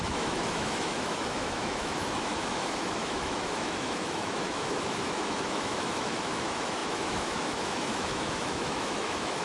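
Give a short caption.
Whitewater rapids rushing steadily and loudly, an even, unbroken sound of churning river water.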